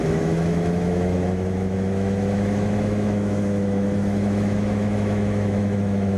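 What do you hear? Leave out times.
Go-kart engine running at low, fairly steady speed, its pitch slowly rising and falling, as a kart with a broken throttle linkage is pushed back to the pits.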